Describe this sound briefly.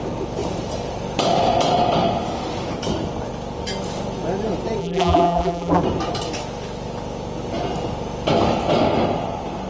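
Steel roof purlins knocking and scraping against each other and on a concrete-block wall as they are handled.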